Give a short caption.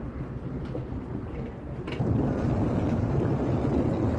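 Wheeled suitcases rolling.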